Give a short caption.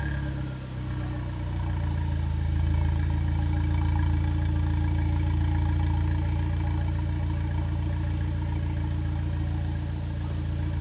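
Exhaust of an Alfa Romeo Giulietta's 1.4-litre turbocharged four-cylinder engine through a UNICORSE aftermarket rear muffler and centre pipe, idling.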